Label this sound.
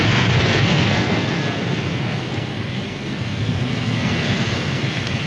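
rain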